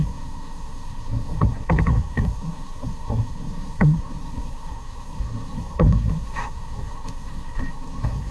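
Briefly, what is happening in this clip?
Sea water lapping and slapping against a drifting kayak's hull.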